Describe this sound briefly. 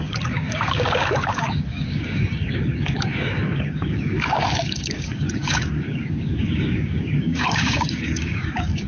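Water dripping and splashing irregularly as a wet fishing net is lifted and worked through the water by a person wading in a river, over a steady low background noise.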